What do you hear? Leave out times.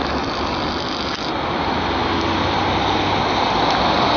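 Street traffic on wet asphalt: tyres hissing through water as vehicles pass.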